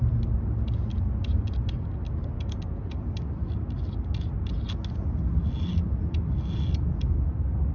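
Irregular small metallic clicks and brief scrapes from the keyed chuck of a vintage Craftsman electric drill, model 315.7721, being turned by hand, over a steady low rumble.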